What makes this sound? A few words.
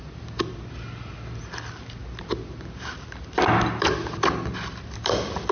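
slime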